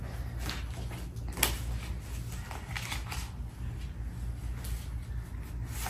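Sheets of paper and a card folder rustling and tapping in short scattered bursts as they are leafed through and shut, over a steady low room hum.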